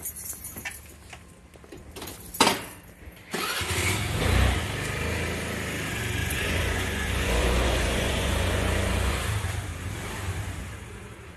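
A motor vehicle's engine running close by, coming up loud about three and a half seconds in as a low rumble and easing off near the end, after a few sharp knocks.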